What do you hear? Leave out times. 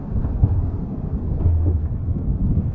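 Wind buffeting the microphone in a steady low rumble, with water moving against the boat's hull and a few small clicks from hands working the hook and line.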